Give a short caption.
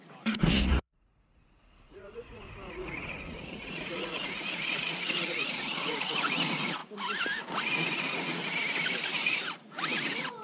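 Scale RC rock crawler's electric motor and geared drivetrain whining and squealing, the pitch rising and falling quickly with the throttle as it claws up a slick, muddy slope, stopping briefly several times.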